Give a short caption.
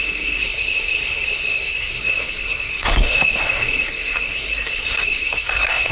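Steady high-pitched drone of insects.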